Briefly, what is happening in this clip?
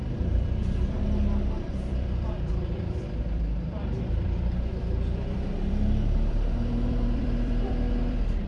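Dennis Dart SLF single-deck bus heard from inside the saloon.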